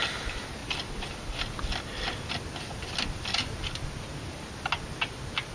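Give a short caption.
Scattered light clicks and ticks of hand tools on metal while a throttle-cable bracket on a Jeep 4.0 engine is being worked loose.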